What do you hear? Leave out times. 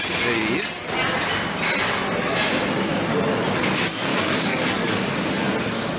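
The din of a busy buffet dining room: many people talking in the background, with plates and serving utensils clinking against steel trays, several sharper clinks standing out.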